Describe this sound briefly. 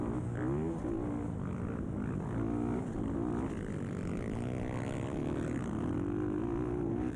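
Dirt bike engine at race pace, revving up and falling back again and again as the rider accelerates and shifts, loud and close, with wind noise over the microphone.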